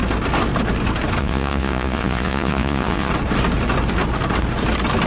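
Heavy rain pouring down: a steady dense hiss of falling rain with many sharp individual drop hits.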